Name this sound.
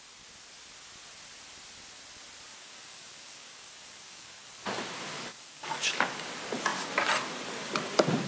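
applause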